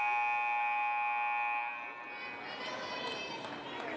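Gym scoreboard horn sounding one steady, loud blast for about two seconds, then cutting off, with a short ring of echo in the hall.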